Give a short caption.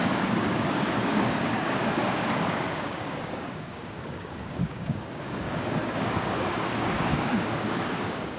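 Sea water rushing and splashing past the hull of a sailing catamaran under way, with wind buffeting the microphone.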